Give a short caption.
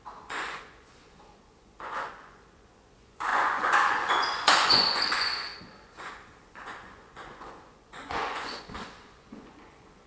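Table tennis rally: the celluloid/plastic ball clicking off rubber paddles and bouncing on the table in a quick back-and-forth series.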